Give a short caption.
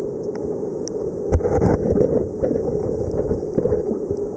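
Muffled underwater ambience: a steady low water rush with many irregular sharp clicks and crackles throughout, the crackle typical of snapping shrimp.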